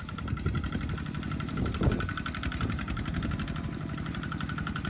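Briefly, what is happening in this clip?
Single-cylinder diesel engine of a two-wheel walking tractor running steadily with a fast knocking beat as it pulls a loaded trailer through mud.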